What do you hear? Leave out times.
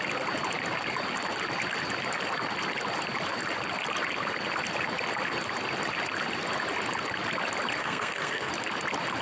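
Spring-fed forest stream flowing steadily, a constant trickling babble of water.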